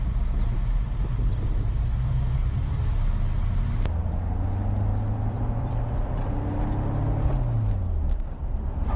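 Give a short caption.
Chevrolet C7 Corvette Stingray's V8 driving along, a steady rumble of engine, tyres and wind.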